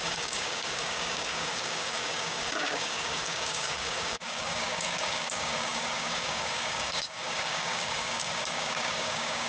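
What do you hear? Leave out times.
Scattered clicks, taps and metallic clinks of hand tools against bicycle parts during disassembly, over a steady low hiss.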